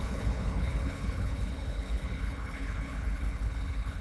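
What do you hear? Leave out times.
Two BNSF diesel locomotives at the rear of a coal train rumble past close by, with a thin steady high whine over the engine and wheel noise. The sound fades steadily as they move away.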